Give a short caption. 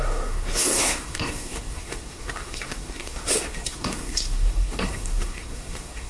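A person eating from a bowl of soup with chopsticks: soft chewing and small mouth clicks, broken by several short, loud slurps spread through.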